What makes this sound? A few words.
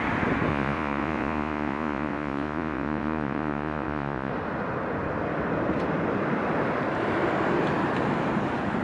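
jet airliner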